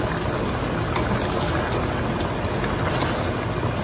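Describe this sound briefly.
Pork belly in adobo sauce simmering in a wok.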